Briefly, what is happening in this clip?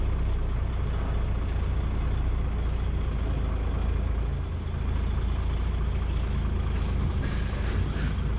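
Heavy truck's diesel engine running steadily at low revs while the lorry manoeuvres up to a loading dock.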